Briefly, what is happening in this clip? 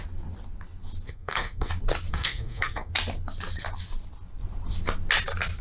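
A deck of oracle cards being hand-shuffled: quick runs of cards slapping and rustling against each other, in bursts with short pauses between.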